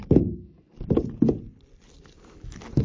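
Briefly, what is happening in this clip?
Gill net being hauled and picked by hand over the side of a riveted metal boat: irregular knocks and thuds against the hull.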